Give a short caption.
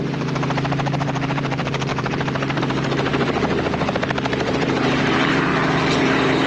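Sightseeing helicopter flying nearby, its rotor and engine running steadily.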